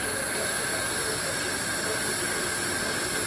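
Steel pot of water and sliced mushrooms at a rolling, foamy boil on the stove: a steady hiss of bubbling water.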